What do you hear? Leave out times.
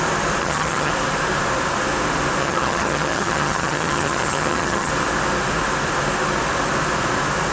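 Steady, even background hiss with a thin, faint high tone running through it. No distinct events stand out, and the e-cigarette draw and exhale make no audible change.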